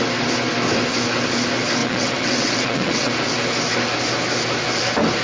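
DC electric motor spinning a homemade one-cylinder compression-ignition Hvid engine over, a steady whirring as the engine is motored without catching on naphtha fumes. One sharp knock about five seconds in.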